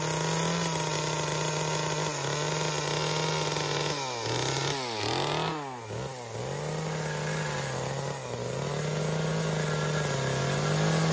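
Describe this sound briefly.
Small two-stroke chainsaw carving wood, its engine pitch stepping up and down over and over as the throttle is worked through the cuts.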